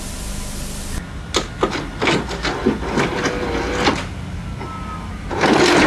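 Cassette tape deck mechanism: a steady hiss cuts off about a second in, followed by a run of clicks and clunks with a brief whine, then a louder clattering rattle near the end.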